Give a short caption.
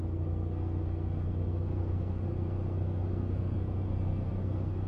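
Motorcycle engine with an Akrapovic header and the stock muffler, running steadily at cruising speed under road and wind rush.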